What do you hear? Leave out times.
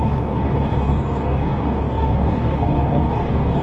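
Caterpillar C9 ACERT diesel engine of a 2004 Neoplan AN459 articulated transit bus running steadily, heard from the rear seats inside the bus.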